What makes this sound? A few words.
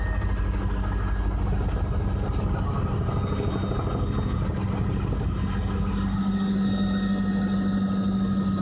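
aircraft engine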